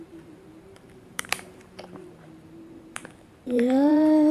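A few faint clicks, then about three-quarters of the way in a child starts singing one long held note.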